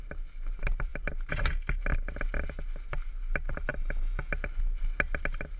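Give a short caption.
Downhill mountain bike clattering and rattling over rough trail, with a steady low rumble from the ride beneath the rapid knocks.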